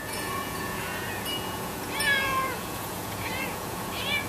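Domestic cat meowing three times in short calls, the first, about two seconds in, the loudest and falling in pitch.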